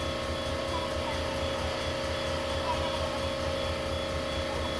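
A steady mechanical drone, like an engine running, with an even low throb underneath.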